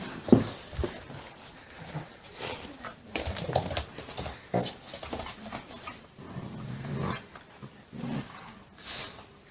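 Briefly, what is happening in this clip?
Two dogs play-growling as they tug at a plush toy between them, in irregular bursts.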